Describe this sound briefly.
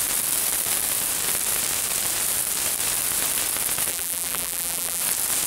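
A faint, steady high-pitched hiss with a slight flicker, and no distinct events.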